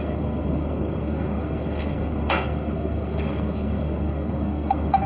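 Metal spoon knocking and tapping against a slate serving plate while spreading mascarpone: one sharp knock about halfway, then a quick run of about six ringing taps near the end, over a steady fan-like hum.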